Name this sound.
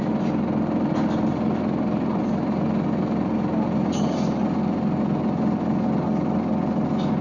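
bus engine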